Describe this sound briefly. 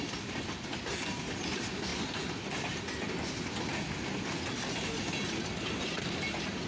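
Freight train of covered hopper cars and boxcars rolling past close by: a steady rumble with the wheels clicking and clacking over the rail joints.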